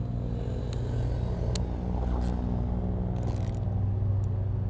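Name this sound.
vehicle engine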